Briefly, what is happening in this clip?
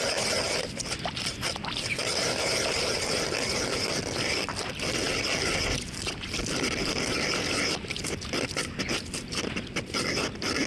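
Hand-cranked ice auger drilling through lake ice: the blades shave the ice with a steady rasping scrape.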